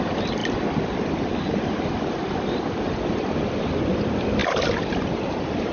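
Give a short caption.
Shallow river water running steadily over stones.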